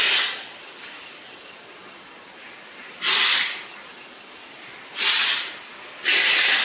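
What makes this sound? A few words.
hairspray can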